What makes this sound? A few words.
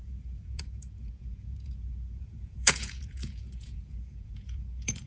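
screwdriver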